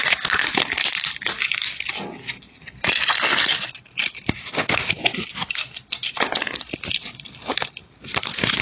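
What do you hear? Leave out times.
Kinder Surprise toy wrapper being torn and peeled open by hand, crinkling in short repeated bursts with pauses between.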